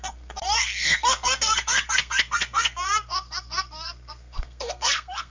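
A young child laughing hard, in a long run of short, quick laughs.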